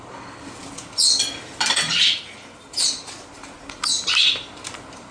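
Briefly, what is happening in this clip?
Blue masked lovebird bathing in a perch-stand water bowl.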